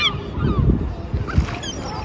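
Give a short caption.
A flock of gulls calling, many overlapping cries rising and falling in pitch, as they compete for bread on the water.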